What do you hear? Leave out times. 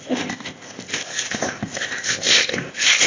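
Cardboard shipping box being opened by hand: short, irregular scraping, rustling and tearing of cardboard and packing tape.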